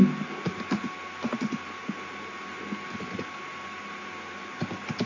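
Typing on a computer keyboard: scattered key clicks at an uneven pace, with a faint steady hum underneath.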